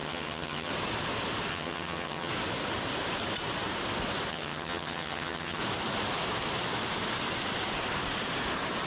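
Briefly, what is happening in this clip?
Small rocky forest stream rushing and cascading over boulders: a steady rush of water.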